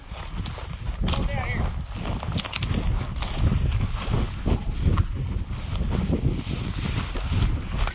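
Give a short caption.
Footsteps through tall dry prairie grass, the stems swishing and brushing against the legs and a chest-mounted camera in a run of short rustles, over a steady low rumble of wind and body movement on the microphone.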